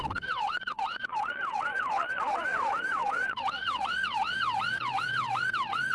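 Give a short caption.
Police siren: a wail winding down in pitch.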